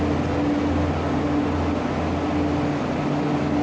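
Cable car station machinery running as a gondola cabin moves through the boarding loop: a loud, steady low hum with a higher steady tone above it.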